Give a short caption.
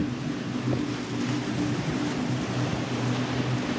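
Boat engines running with a steady low drone over the rush of water and wind.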